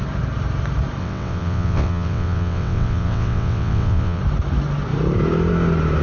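Fire engine's diesel engine running as the truck drives slowly. About five seconds in, the engine note grows louder and fuller as it picks up power.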